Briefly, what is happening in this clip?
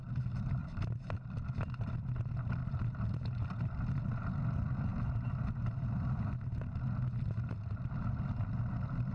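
Steady low rumble of wind and knobby tyres on a dirt trail, heard through a bike-mounted action camera while riding a mountain bike.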